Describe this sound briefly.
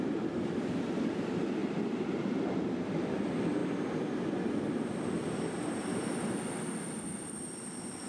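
Freight train wagons rolling past at speed: a steady rumble of wheels on rail.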